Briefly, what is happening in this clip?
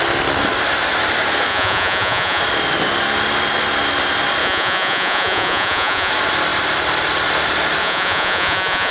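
Power drill boring through a stack of paperback books, shredding the paper as it goes.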